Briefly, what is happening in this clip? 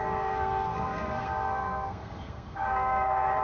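Multi-chime air horn of L&N GP7 #405, a diesel locomotive approaching with an excursion train, sounding a chord.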